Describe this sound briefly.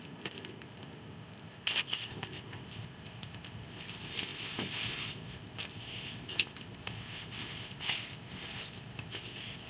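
Water from a small tabletop fountain trickling and splashing down a stack of scallop shells into a foam basin: a steady patter with many small, irregular drips and splashes.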